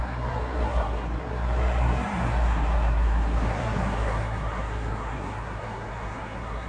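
Street traffic: a motor vehicle passes close by, its low engine rumble and road noise swelling about one and a half to two and a half seconds in, then fading.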